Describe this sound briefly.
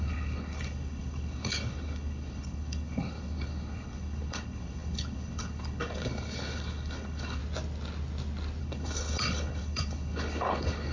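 Spoon and plate clinking with chewing, over a steady low hum.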